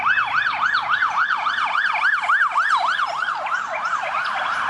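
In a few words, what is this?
police siren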